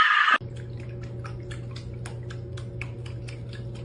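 A person's loud shout, cut off about half a second in. Then a steady low hum under light, irregular drips and clicks of water as a hairless Sphynx cat paws at bathwater.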